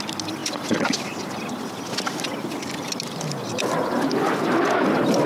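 Small metal clicks and scrapes as a screwdriver pries at the cotter pin holding the parking-brake lever on a drum brake shoe. A louder rustling, scraping stretch comes in the last couple of seconds.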